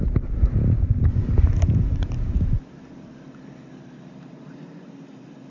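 Wind buffeting the microphone, loud and gusty with a few light clicks, then cutting off abruptly about three seconds in to a faint steady hum.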